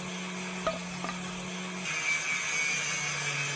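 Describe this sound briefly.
Small electric motor of a miniature homemade cut-off saw running steadily, its pitch sagging and a higher grinding hiss joining in as the spinning disc cuts through thin green sticks.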